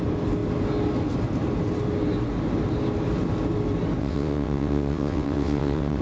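Steady cabin roar of an Airbus A320 on approach with flaps extended: engine and airflow noise heard from inside the cabin, with a steady hum under it.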